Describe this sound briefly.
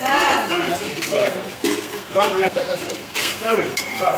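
A metal spoon stirring in a stainless steel pot, clinking and scraping against the sides with many small clicks, while a blended liquid is poured in.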